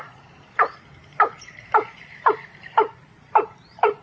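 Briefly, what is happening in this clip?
Quail calls.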